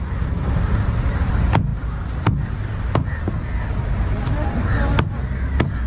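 A heavy machete-style fish knife chopping through bronze bream flesh and bone onto a wooden block: about six sharp, irregularly spaced chops over a steady low rumble.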